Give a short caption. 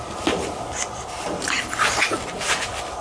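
Pug puppy moving about in a wire crate: its claws and body make scattered clicks, scratches and rustles.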